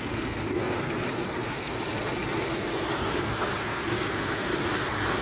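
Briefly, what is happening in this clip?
Steady noise inside a moving car in a heavy rainstorm: rain on the car and the tyres hissing through water on a flooded road.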